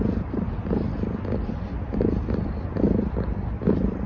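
Tabby cat purring close to the microphone: a low rumble that pulses in regular waves.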